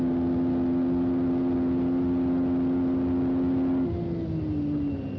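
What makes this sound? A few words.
race car engine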